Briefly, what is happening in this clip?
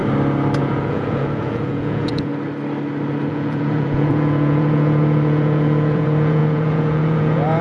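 Suzuki Escudo engine heard from inside the cabin, pulling hard under acceleration in third gear, its note climbing slowly.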